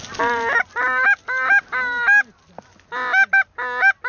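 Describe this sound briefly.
Goose honks.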